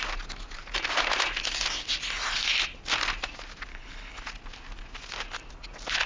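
Scissors cutting a large sheet of paper, with the paper rustling and crinkling as it is lifted and turned, coming in several short bursts.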